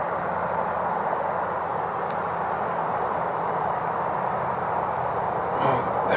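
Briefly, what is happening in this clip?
Steady chorus of insects at dusk: one constant high-pitched tone over a continuous background hiss, unchanging throughout.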